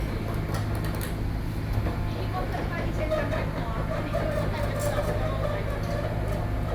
A group of women chatting, The next construction machinery, Sony PCM D50 + Soundman OKM II
台北市 (Taipei City), 中華民國